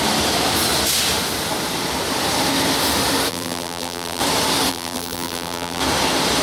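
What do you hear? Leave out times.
São Paulo Metro train running along the platform and out of the station.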